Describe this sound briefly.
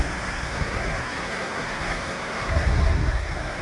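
Waterfall pouring into a rocky pool: a steady rush of falling water throughout, with a few short low rumbles on the phone's microphone.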